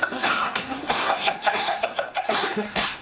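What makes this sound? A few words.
laughter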